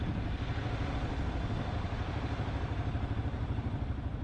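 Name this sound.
motorcycle engine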